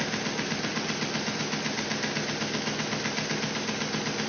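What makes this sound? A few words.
mechanical calculator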